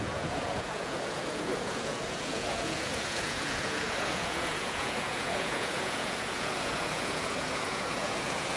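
Outdoor thermal pool ambience: a steady rush of water, with faint voices of bathers mixed in.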